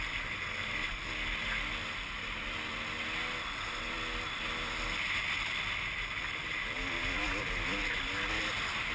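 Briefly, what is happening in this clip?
Dirt bike engine being ridden, its pitch repeatedly rising and falling as the throttle opens and closes, under heavy wind noise on the microphone.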